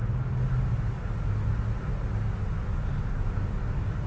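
Steady low rumble of background noise, unchanging throughout.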